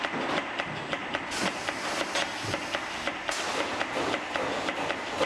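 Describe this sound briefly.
Inline filling machine running: a steady mechanical clatter with many small clicks and knocks from the conveyor and the pneumatic fill heads.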